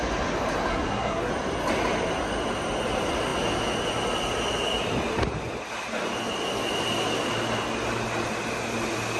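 R160B subway train pulling into an underground station and braking, with loud wheel-and-rail noise and a high whine. About five seconds in there is a sudden knock as the noise drops away, leaving the steady hum of the standing train.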